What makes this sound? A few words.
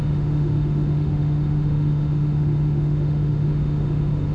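jet engine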